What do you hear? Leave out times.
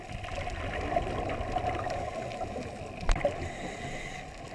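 Muffled underwater sound of scuba diving.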